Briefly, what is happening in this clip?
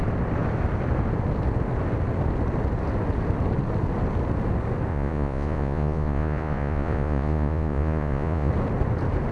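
Steady rush of wind noise over the microphone of an onboard camera riding on a Multiplex Easystar RC plane in flight.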